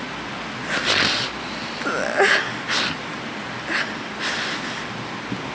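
A woman crying at a microphone: a handful of short breathy sniffles and shaky breaths, with a brief catch in the voice nearly two and a half seconds in.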